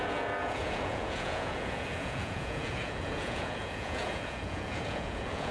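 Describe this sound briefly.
Freight train rolling past with the steady rumble and clatter of autorack cars. The lead Union Pacific diesel locomotive's air horn sounds the grade-crossing signal over it: long, long, short, long.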